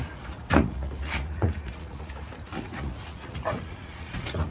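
A new CC Rider motorcycle seat being fitted onto the bike's frame: several short knocks and bumps spread through, with rubbing and handling noise between them.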